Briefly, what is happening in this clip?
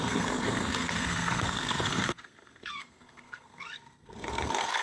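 Märklin H0 model locomotive running on the layout's track: a steady motor hum with wheel and rail noise.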